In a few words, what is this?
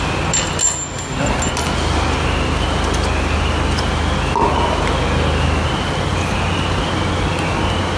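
machinery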